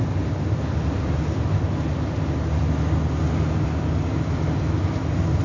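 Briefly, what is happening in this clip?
Steady road noise inside a moving vehicle's cabin at cruising speed: an even low rumble of engine and road, with a hiss above it.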